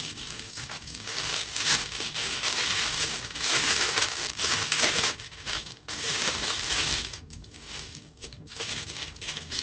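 Clear plastic packaging bag crinkling and rustling as it is handled and pulled open by hand. The crinkling is dense for most of the time and dies down near the end.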